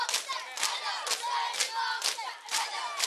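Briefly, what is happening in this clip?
Crowd of Shia mourners performing matam.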